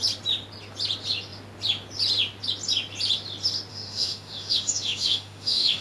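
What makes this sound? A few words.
bird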